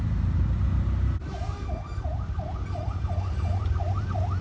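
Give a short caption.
Steady engine rumble from riding in an auto-rickshaw through traffic.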